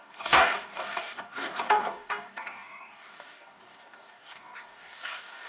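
Plastic defrost drain tube of a GE side-by-side refrigerator being worked loose and pulled down off the freezer drain: a sharp knock about half a second in and another about two seconds in, with plastic rubbing and scraping between and a brief squeak just after, then lighter handling.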